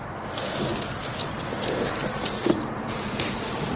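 Plastic bags and crumpled paper rustling and crinkling under a gloved hand rummaging through them, with irregular short crackles.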